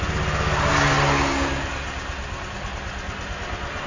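Honda Vario 150 scooter's single-cylinder fuel-injected engine idling, just started from an aftermarket alarm remote without the ignition key. It runs louder for a moment about a second in, then settles to a lower, steady idle.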